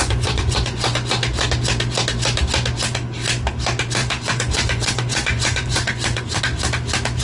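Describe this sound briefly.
A deck of Lenormand cards being shuffled by hand.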